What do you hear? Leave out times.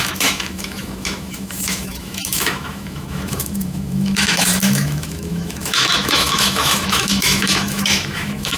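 Hand work on loudspeaker wiring: small clicks and wire rustling as connectors are pushed onto the drivers' terminals.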